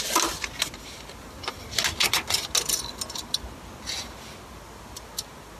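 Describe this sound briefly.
Steel tape measure being drawn out and handled: a short scraping rush as the blade runs out.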